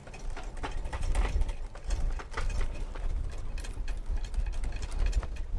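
Wind buffeting the microphone on a catamaran sailing fast, with a rough low rumble and rushing water, broken by many irregular knocks and clatters.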